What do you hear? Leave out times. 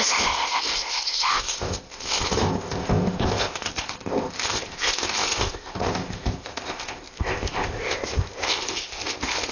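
A small puppy playing tug-of-war with a plush rope toy, the toy rubbing and shaking in irregular bursts with the dog's play noises.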